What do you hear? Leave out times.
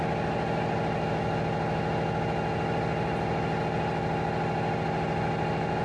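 An MTE EM90 bed-type CNC milling machine side-milling a metal block with a roughing end mill: a steady, pitched cutting hum with a rapid, even pulsing.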